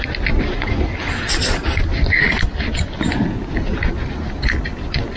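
Small metal and plastic parts of a Daiwa Goldcast 508RL spincast reel being worked back into the reel body by hand while the crosswind pin is fitted. There are irregular small clicks and taps throughout, with a brief scraping rustle about one and a half seconds in.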